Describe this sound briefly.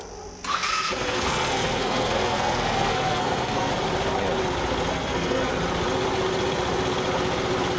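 Suzuki Burgman 125 fuel-injected scooter's single-cylinder four-stroke engine being started.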